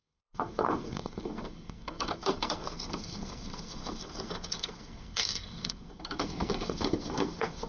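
Small screws and a Phillips screwdriver on an inkjet printer's plastic casing, with the screws being dropped into a plastic lid: light, scattered clicks and taps, a couple of them louder near the middle.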